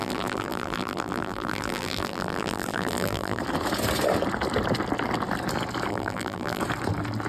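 Curry broth boiling in a pot of chicken and baby carrots: a steady bubbling with many small pops, and one sharper tap about halfway through.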